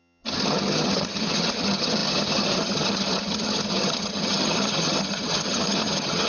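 Steady crackling hiss with a faint low hum under it, starting about half a second in.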